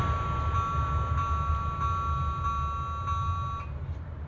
Train bar at Altea, Hiszpania - (28) BI Train passing
Binaural recording while barrier dropped, waiting for the train to pass.
Zoom H2n, Soundman OKM
Comunitat Valenciana, España, 8 November 2016